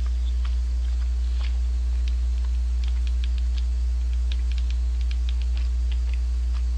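Light, irregular clicks of thumbs typing on a smartphone, several a second and thickest midway, over a steady low hum.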